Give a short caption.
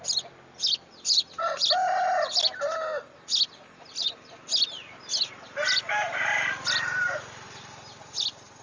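House sparrow nestlings chirping rapidly and persistently from the nest, begging.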